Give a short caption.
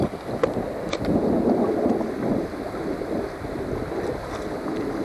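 Wind buffeting the microphone over lapping saltwater.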